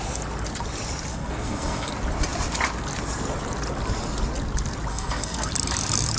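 Wind buffeting the microphone in a steady low rumble, with sea water washing against breakwater rocks and scattered faint clicks.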